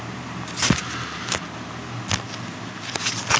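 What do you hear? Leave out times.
A few sharp knocks and taps from a laptop being handled.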